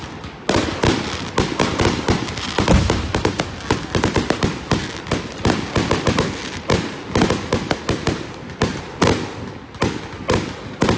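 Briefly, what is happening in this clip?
Fireworks display.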